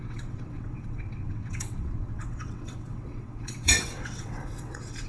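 Eating utensil clicking and scraping in a bowl of food: scattered soft clicks, with one louder knock about three and a half seconds in.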